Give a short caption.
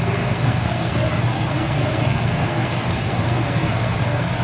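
Pot of beans at a full boil, bubbling steadily, over a steady low hum.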